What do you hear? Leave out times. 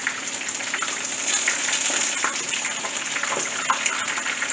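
Battered porgy deep-frying in a skillet of hot oil: steady sizzling thick with fine crackles and pops.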